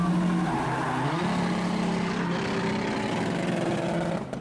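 Car engine held at high revs with tyre squeal, as in a drag launch or burnout. Its pitch steps up about one and a half seconds in and drops off briefly near the end before picking up again.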